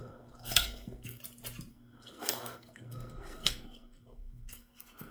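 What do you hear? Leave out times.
Traxxas TRX-4M scale crawlers being pushed and repositioned by hand on a mat: faint scuffs of rubber tyres and about half a dozen scattered light knocks and clicks.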